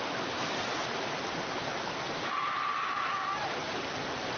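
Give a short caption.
Waterfall rushing steadily.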